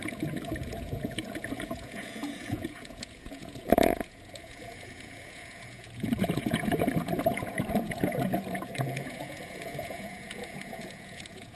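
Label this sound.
scuba bubbles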